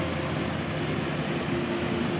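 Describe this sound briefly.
Trucks driving past on a wet road.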